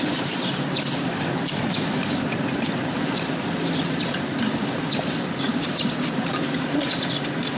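Outdoor street ambience: a low steady background hum with many short, irregular clicks and a few small high chirps.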